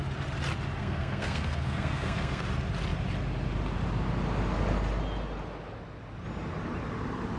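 Deutz-Fahr Agrolux 50 tractor's diesel engine running steadily, dipping briefly in loudness about five and a half seconds in.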